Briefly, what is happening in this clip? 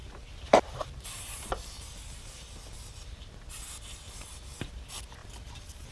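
Gloved hands handling parts around an engine's oil filter housing.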